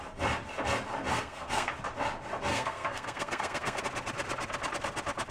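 Disston D-115 hand rip saw cutting along the grain of a cherry board in repeated rasping strokes; about three seconds in, the strokes become faster and evenly spaced.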